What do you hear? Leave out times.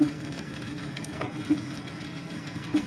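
3D printer running with a steady mechanical hum, with a few light clicks and scrapes from a hobby knife cutting heat-shrink tubing off an ESC.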